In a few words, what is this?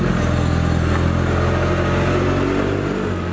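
car engine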